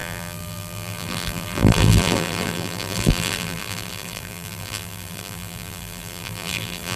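TaylorMade P7MC iron striking a golf ball off the fairway: one sharp, crisp impact about one and a half seconds in, followed by a much fainter tick about a second later.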